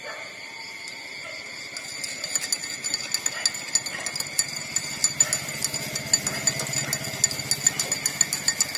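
Newborn puppies suckling at their mother's teats: a fast run of wet sucking clicks, about five a second, starting about two seconds in.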